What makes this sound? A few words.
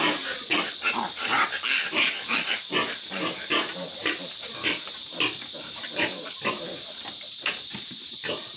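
piglet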